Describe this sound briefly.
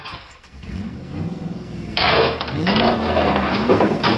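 Race-car engine sounds revving up and down.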